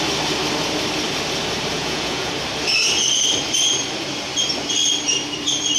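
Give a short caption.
Single-car diesel railcar pulling into a station.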